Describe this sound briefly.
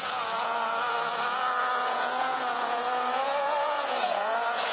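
Several autocross special-cross buggies racing on a dirt track. Their engines rev up and down over one another without a break.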